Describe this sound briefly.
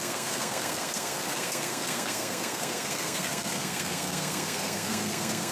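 Steady rain falling on pavement and trees, an even hiss with occasional sharper drip taps.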